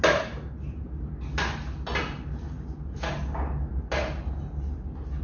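Forks and spoons clinking and scraping against plates as people eat: about half a dozen sharp clinks, unevenly spaced.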